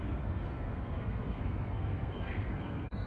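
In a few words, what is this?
ambience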